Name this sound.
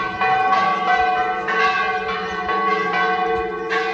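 church bell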